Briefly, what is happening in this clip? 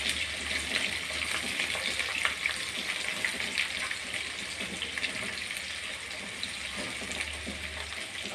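Whole shallots sizzling in hot sesame oil in a nonstick kadai. The sizzle is loudest just after they go in and dies down steadily, with scrapes and taps of a wooden spatula stirring them.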